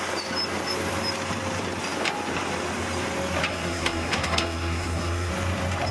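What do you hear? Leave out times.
Komatsu PC210 hydraulic excavators' diesel engines running under load while digging sand, the low engine note swelling and easing as the near machine works its bucket.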